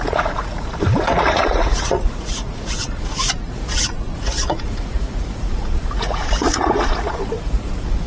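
Fixed-spool fishing reel being wound in while a hooked barbel is played on a feeder rod: scratchy rubbing noises, with a run of about six quick rasping strokes through the middle.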